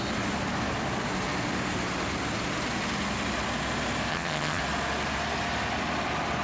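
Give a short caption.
Procession of big modern diesel farm tractors, John Deere and Fendt among them, driving past one after another with cars in between: a steady, loud mix of engines running and tyre noise on wet tarmac.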